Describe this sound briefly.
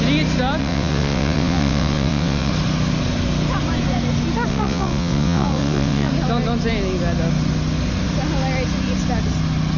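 John Deere lawn tractor's small engine running steadily as it drives along a dirt trail.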